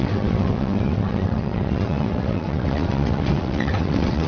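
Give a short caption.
Engine and road noise heard from inside a moving bus: a steady rumble with an engine hum that shifts in pitch now and then.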